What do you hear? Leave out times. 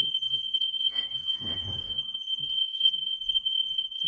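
Smoke alarm sounding, set off by cooking smoke.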